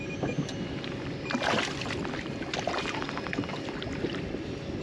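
Water slapping and sloshing against an inflatable boat's hull as a small hooked fish is drawn to the side, with a splash near the surface about one and a half seconds in and a few sharp clicks after it.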